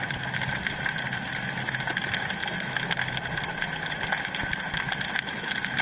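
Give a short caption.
Underwater ambience heard by a submerged camera: a steady low hum and a constant higher whine, under a dense crackle of tiny clicks.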